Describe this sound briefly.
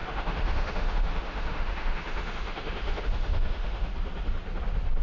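Steam train running by on the line, a steady rumble of wheels on the rails.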